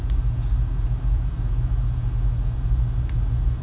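Steady low background hum with a faint hiss, like room air conditioning, broken only by two faint ticks, one near the start and one near the end.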